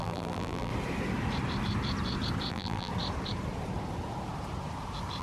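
A small animal chirping: a quick run of about ten short high chirps, about five a second, lasting about two seconds, with a few fainter chirps near the start and two near the end, over a steady low outdoor rumble.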